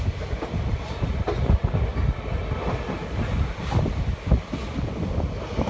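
Passenger train coach running on the track as the train accelerates: a steady low rumble of wheels on rail with irregular clacks and knocks, heard from the open coach doorway.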